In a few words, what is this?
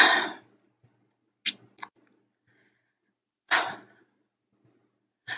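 breathing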